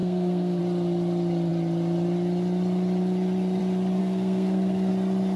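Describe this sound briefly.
Off-road SUV's engine held at high revs as it tries to drive out of a deep mud pit, wheels spinning in the mud.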